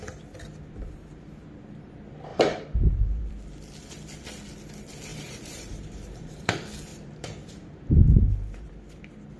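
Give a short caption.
Cardboard packaging of a portable desk fan being opened and handled: scattered scrapes, rustles and light taps of box and paper.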